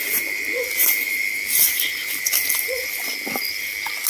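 A steady high trill of night insects such as crickets, with scattered rustles and crunches of footsteps through tall grass and a few short low calls from frogs.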